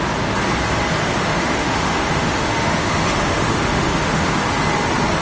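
WJRB-320 eight-colour flexo label printing press running: a steady, even mechanical noise with a thin high whine over it.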